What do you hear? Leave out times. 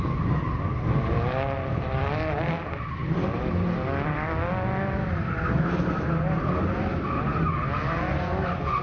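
Car being drifted around cones: its engine revs up and down over and over while the tyres squeal and skid on the pavement.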